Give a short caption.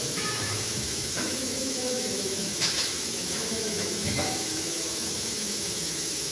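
Steady hiss with about four faint, short knocks spread through it, from metal parts of a truck gearbox being handled by hand.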